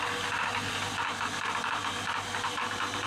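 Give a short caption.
Kikinda Ernault AC280 metal lathe running with a rapid, uneven knocking from its headstock drive over a steady hum.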